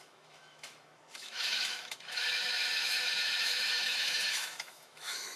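Electric target-carrier motor at a shooting lane running with a steady whine. It starts about a second in, pauses briefly, then runs for about two seconds more before stopping. A short run follows near the end.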